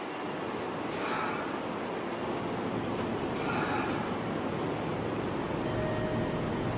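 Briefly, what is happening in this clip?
Electric commuter trains at a station platform. A Hanshin 1000-series train runs in and slows.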